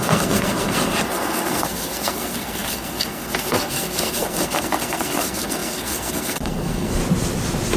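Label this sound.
wet wipes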